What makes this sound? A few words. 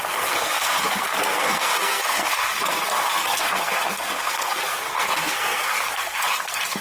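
elephant wallowing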